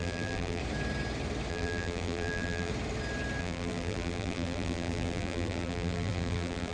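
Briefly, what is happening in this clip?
Double-decker bus engine running close by as the bus moves off its stand.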